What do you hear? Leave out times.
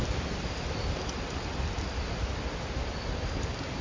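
Wood campfire crackling: irregular sharp pops and snaps over a steady low rumble.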